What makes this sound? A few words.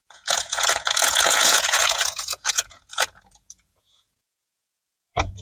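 paper wrapper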